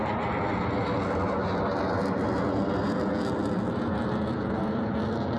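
Loud, steady roar of a fighter jet's engines as it flies past overhead.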